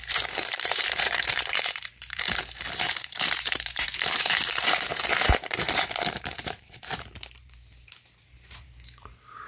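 Foil trading card pack crinkling and tearing as it is ripped open by hand, with many sharp crackles; the crinkling stops about seven and a half seconds in, leaving only faint handling of the cards.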